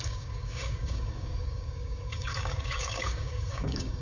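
Water trickling into a pot of sugar while a silicone spatula stirs and scrapes through the wet sugar, with a few soft scrapes.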